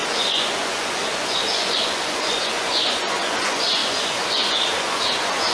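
A bird chirping faintly, short high chirps every half second or so, over a low hiss.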